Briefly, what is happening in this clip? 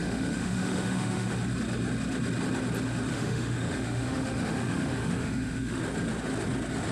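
Engine and road noise of a vehicle, heard from on board as it drives along at a steady speed, with a constant low drone.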